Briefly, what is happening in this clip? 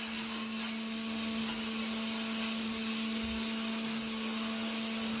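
WATERJET WF 1630 CNC water jet cutter running, its high-pressure jet giving a loud steady hiss with a steady hum underneath.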